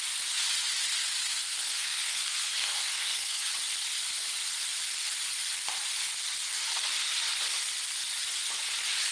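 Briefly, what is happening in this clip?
Chopped tomatoes frying in oil in a kadai, making a steady sizzle, with a few light scrapes as a spatula stirs them.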